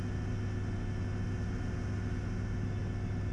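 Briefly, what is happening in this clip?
Daewoo BH117H coach's diesel engine running steadily at cruising speed with road noise, heard from inside the cabin as a constant low drone.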